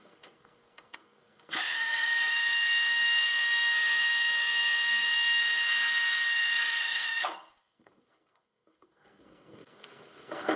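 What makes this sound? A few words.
air ratchet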